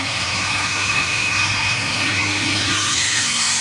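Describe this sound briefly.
Handheld rotary tool with a thin cutoff disc, running at a steady high whine while it cuts into a small capacitor's casing.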